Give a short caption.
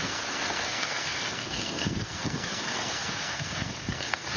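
Wind buffeting the microphone of a camera moving down a ski slope, mixed with the hiss of sliding over snow.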